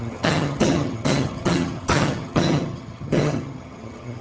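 Seven heavy strikes, about two a second, as a cleaver is driven through a crocodile tail's bony, scaled hide onto a plastic cutting board.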